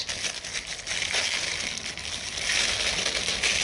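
Clear plastic packaging of a prefilled flush syringe crinkling as it is handled in gloved hands, louder about three seconds in.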